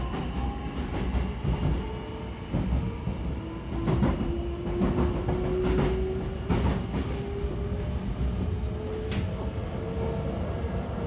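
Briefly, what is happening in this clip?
Hankyu commuter train running between stations, heard from inside the car: a low rumble with an electric motor whine whose pitch climbs slowly as the train gathers speed. Sharp clacks from the wheels come now and then.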